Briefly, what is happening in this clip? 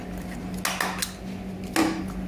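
Hand stapler clicking as it fastens folded banana leaf into a basket cup.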